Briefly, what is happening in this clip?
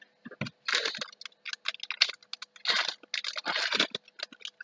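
Foil wrapper of a Yu-Gi-Oh! booster pack crinkling in irregular crackly bursts as it is torn open and crumpled, with the cards inside being handled.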